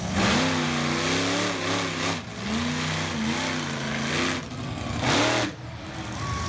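Monster truck engine revving hard, its pitch rising and falling, with several loud bursts of throttle.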